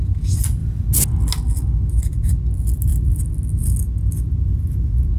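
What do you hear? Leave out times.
Scissors cutting through a paper template in short, scattered snips, with the sheet rustling as it is turned and handled.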